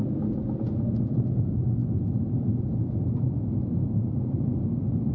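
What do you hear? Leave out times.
Airliner cabin noise of an Airbus A350-900 on the ground: a steady rumble with a low hum.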